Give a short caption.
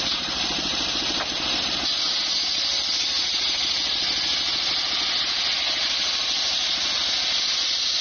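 The engine of a homemade circular sawmill runs steadily throughout.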